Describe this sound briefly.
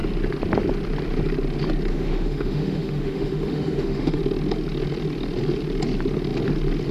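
Steady rumble of a mountain bike being ridden: tyre and wind noise through a handlebar-mounted camera.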